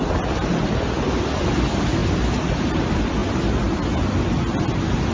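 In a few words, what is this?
wind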